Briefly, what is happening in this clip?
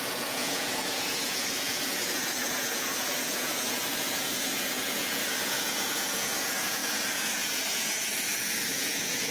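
EVA spiral hose extrusion line running: a steady, loud mechanical whir and hiss from its motors.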